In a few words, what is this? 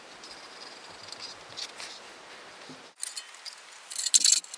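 workshop handling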